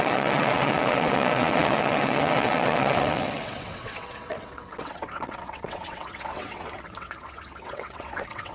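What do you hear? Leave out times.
Engine cranking over on the starter.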